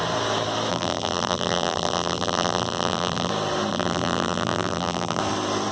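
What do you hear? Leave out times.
Scania truck's diesel engine running steadily at a constant pitch under full load as it drags a truck-pulling sled, ending in a full pull.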